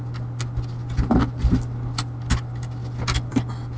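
Light, scattered clicks and taps of hand tools and plastic laptop parts being handled during disassembly, the loudest about one and a half seconds in, over a steady low hum.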